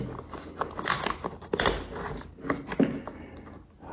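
Film strip and spool scraping and clicking against the metal body of a Fed 1 rangefinder camera as film is fed into it by hand: a handful of sharp rustles and clicks, roughly a second apart.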